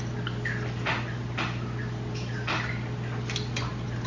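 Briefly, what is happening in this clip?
A handful of small, sharp clicks and taps at irregular intervals as a small tension spring is hooked onto the tab of a laser-printer fuser unit's separation blade, over a steady low hum.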